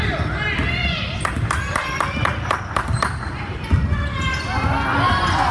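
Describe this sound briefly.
Spectators chattering in a gym while a basketball is dribbled on the hardwood court.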